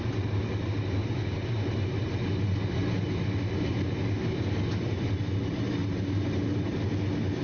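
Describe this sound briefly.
A long freight train of covered hopper wagons rolling steadily past at close range, its wheels rumbling and clattering over the rail joints.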